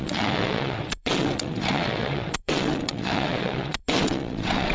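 Wilson Combat 300 HAM'R AR-pattern rifle firing a steady string of shots in .300 HAM'R, about a second and a half apart. Each report trails off in an echo.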